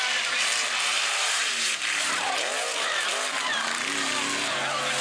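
Mega truck's race engine revving, its pitch climbing and dropping again and again as the truck is driven hard on a dirt track, over a hiss of tires throwing dirt.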